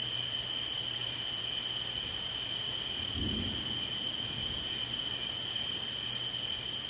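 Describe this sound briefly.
Steady night chorus of crickets and other insects, a continuous high trill.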